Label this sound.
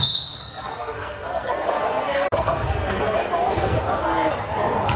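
basketball game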